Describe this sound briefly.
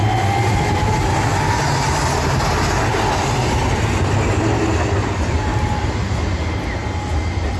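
A Hiroshima Electric Railway Green Mover Max (5100 series) low-floor tram passing close by on street track.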